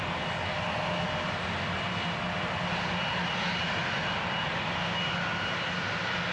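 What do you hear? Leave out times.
Steady, loud aircraft engine noise from a C-130H Hercules's four turboprops as it climbs away after takeoff, mixed with the engines of a twin-engine jet airliner taxiing close by. A thin, steady high whine runs through it.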